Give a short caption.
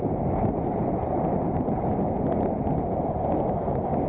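Motorcycle on the move: heavy wind rush on the microphone over the running engine.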